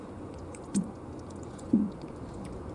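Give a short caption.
Soft wet sliding and light taps as food is pushed out of a plastic container onto a plate with chopsticks.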